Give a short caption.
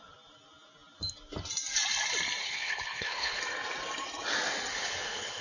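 Water from a Topsflo TD5 DC brewing pump pouring through a stainless tube into a one-gallon glass jug.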